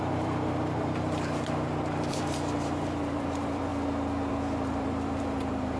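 Mercedes-AMG G63's twin-turbo V8 droning steadily, heard inside the cabin while the SUV cruises, its note sinking slowly in pitch. A few light clicks come about one to two and a half seconds in.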